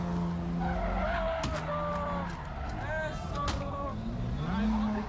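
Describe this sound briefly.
A car engine revving up and down over long stretches while its tires squeal in a street-takeover burnout, with crowd voices over it.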